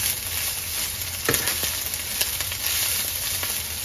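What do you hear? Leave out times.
Beef strips frying in oil with onions and garlic in a nonstick pan, sizzling steadily.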